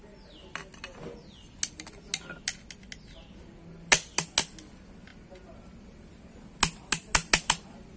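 Small hammer tapping a punch on a brake shoe's lining, sharp metal-on-metal clicks as the lining is fixed to the shoe. Single taps come first, then a quick run of three about three and a half seconds in and a run of five about six and a half seconds in.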